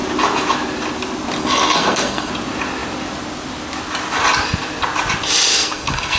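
Short breathy bursts of a person breathing hard, a few seconds apart, with faint rubbing of a wrench turning a spark plug into the engine's cylinder head by hand.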